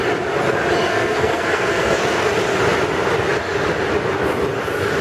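Amtrak Acela Express high-speed trainset running in alongside the platform, its wheels on the rails making a steady, loud rumble as the cars pass close by.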